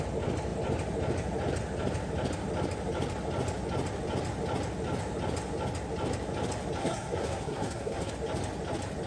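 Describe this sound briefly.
DEBAO-138S high-speed paper cup forming machine running at production speed, making 6 oz drink cups. Its mechanism gives a steady, fast, rhythmic mechanical clatter.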